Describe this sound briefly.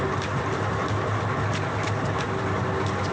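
Motor-driven dough kneading machine running steadily with a constant hum as its rotating shaft churns a mass of rice-noodle dough in a steel hopper, with irregular light clicks over the hum.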